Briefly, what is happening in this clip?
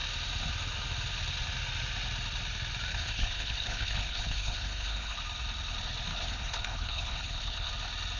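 BMW R1200GS flat-twin (boxer) engine running at low, steady revs on a dirt trail.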